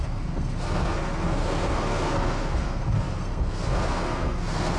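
Hurricane wind and driving rain, a loud steady rushing with a deep rumble underneath, heard from inside a vehicle. It swells about a second in, eases briefly, and surges again near the end.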